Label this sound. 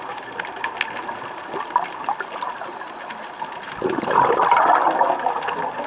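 scuba bubbles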